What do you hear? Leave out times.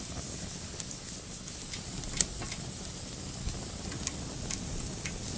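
Wood fire crackling, with irregular sharp pops and snaps over a low steady rumble of the flames.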